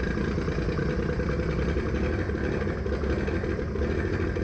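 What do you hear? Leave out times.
Ford 4.9-litre (300) inline-six engine running steadily after catching, with no exhaust fitted, on a makeshift wired-up ignition. The timing is likely off because the engine was meant to have a computer set it.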